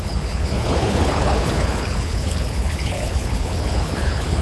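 Steady outdoor noise of wind rumbling on the microphone over a wash of sea on a rocky shore.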